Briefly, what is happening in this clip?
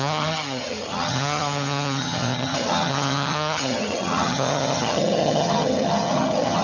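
Chainsaw cutting into a driftwood log, its engine note rising and falling over and over as the chain bites into the wood and eases off.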